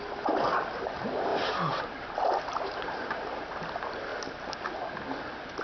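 Water splashing and sloshing from swimming strokes in a still pool, in irregular bursts, with the loudest splash about two and a half seconds in.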